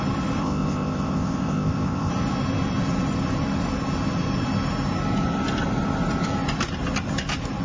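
Steady drone of running machinery in a ship's engine room, with a few light clicks near the end.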